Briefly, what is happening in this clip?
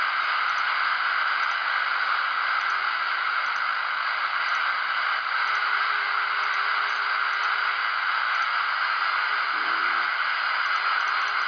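Steady static hiss from a shortwave receiver (software-defined radio with an upconverter) tuned between stations, with no signal on the frequency. Faint brief tones come and go, and small ticks are scattered through it.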